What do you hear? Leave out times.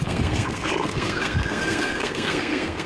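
Dogs moving about in crusted snow and dry grass, with small irregular crunches, scuffs and rustles.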